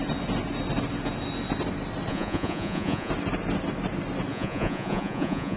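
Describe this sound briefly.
Steady mechanical drone with a faint high whine drifting slowly in pitch, from the machinery of a Type 23 frigate passing close by.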